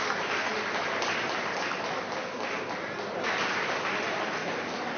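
Audience clapping steadily in a hall, swelling again about three and a half seconds in.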